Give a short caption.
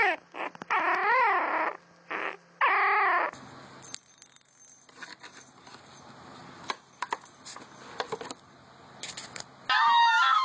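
Bloodhound puppies whining and crying in high calls that rise and fall in pitch.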